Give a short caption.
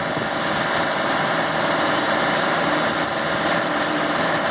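Roto-Screen 454 portable trommel screen and a tracked excavator running together at a steady level, their engines droning without let-up as topsoil is loaded into the hopper and screened.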